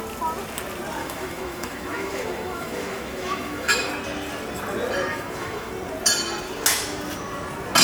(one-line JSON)
{"title": "Skindergade, København, Denmark - Workers in side street", "date": "2017-07-22 12:27:00", "description": "Workers packing up a scaffold. Street violin band in the background from nearby shopping street. Pedestrians and cyclists. Swift calls. At the beginning, there are sounds from a commercial demonstration\nOuvriers rangeant un échauffaudage. Groupe de rue (violon) de la rue commercante voisine. Piétons et cyclistes. Cris de martinets. Au début, on peut entendre une manifestation à but commercial", "latitude": "55.68", "longitude": "12.58", "altitude": "6", "timezone": "Europe/Copenhagen"}